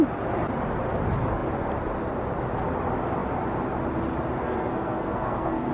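Steady outdoor background noise, an even low rumble and hiss, after two short pitched sounds right at the start.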